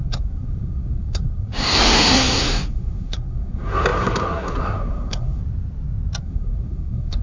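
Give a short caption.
Clock ticking in a quiet room, the ticks a little uneven in spacing.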